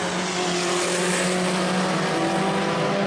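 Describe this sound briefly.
Several Pony Stock race cars' four-cylinder engines running together on a dirt oval, their pitch rising and falling over and over as they accelerate down the straights and lift for the turns.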